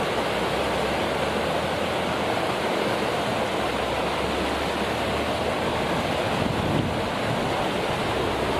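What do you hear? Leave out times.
Shallow stream flowing over a rocky bed: a steady, even rush of moving water.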